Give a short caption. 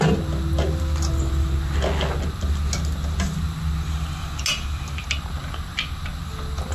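Scattered clicks and light knocks of a long Phillips screwdriver forcing tight screws loose on the tamper assembly of a Nuova Simonelli Mythos Plus espresso grinder, with a few sharper clicks standing out, over a low steady hum.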